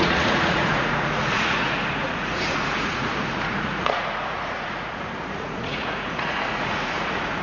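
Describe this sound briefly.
Ice hockey play: a steady hiss of skate blades scraping and carving the ice, broken by several sharp clacks of sticks striking the puck.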